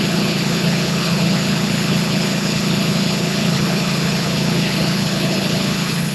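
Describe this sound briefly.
Engine-driven bandsaw sawmill cutting through a pin oak log: a steady engine hum under the hiss of the blade in the wood.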